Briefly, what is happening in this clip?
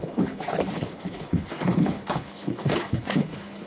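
Great Dane puppy's paws thudding on carpeted stairs as it comes down.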